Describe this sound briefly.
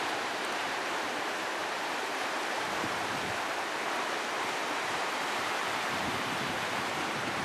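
Fast river rapids rushing: a steady, unbroken noise of whitewater.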